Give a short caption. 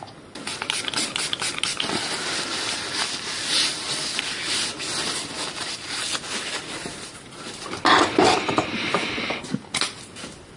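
Hands working at a bicycle repair bench: irregular rustling, clicks and scrapes of parts and packaging being handled.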